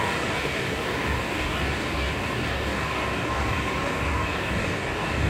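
Steady outdoor background rumble, with a faint thin high tone running through it.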